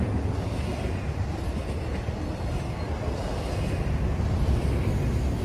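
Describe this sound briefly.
Norfolk Southern double-stack intermodal train's well cars rolling past: a steady, loud rumble of steel wheels on rail, with scattered clacks as the wheels cross rail joints.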